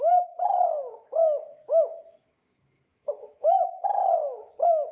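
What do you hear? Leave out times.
Spotted dove cooing.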